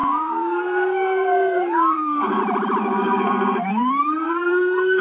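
Several emergency-vehicle sirens sounding together, their tones sliding up and down over one another in a slow wail. About two seconds in, one switches to a rapid yelp for just over a second, then returns to a rising wail, and breaks into the rapid yelp again near the end.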